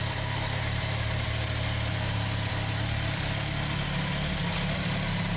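Honda CBR1100XX Super Blackbird's inline-four engine idling steadily.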